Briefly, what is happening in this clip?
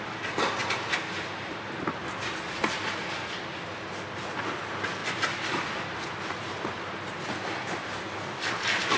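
Tennis rally.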